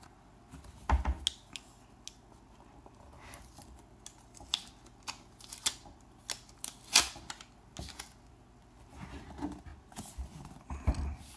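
Cardboard laptop box being handled and opened: irregular sharp taps, clicks and scrapes as the lid is worked off, with a couple of dull thumps, one about a second in and one near the end.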